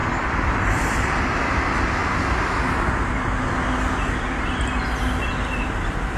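Steady road traffic noise, an even rush with a faint low hum running through it.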